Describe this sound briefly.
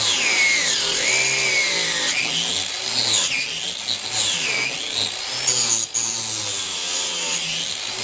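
Electric angle grinder cutting through seized steel T-nuts. The motor's whine sags and recovers over and over as the disc bites into the metal and eases off.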